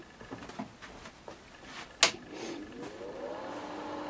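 Power toggle switch of an EIP 575 microwave frequency counter clicked on about two seconds in, followed by the instrument's cooling fan spinning up with a rising hum that levels off to a steady tone. The fan is quite noisy with the cover off.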